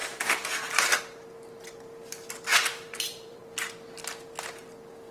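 Knife sawing through cooked brisket and scraping against the aluminum foil lining of the sheet pan, with the foil crinkling, in several short scrapes over a faint steady hum.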